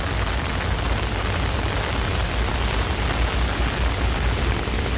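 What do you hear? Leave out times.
Heavy rain pouring steadily, an even hiss with a constant deep rumble underneath.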